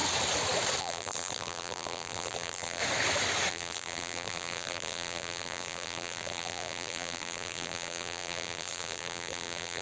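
Small, shallow stream flowing, a faint, steady rush of water, with a few faint clicks here and there.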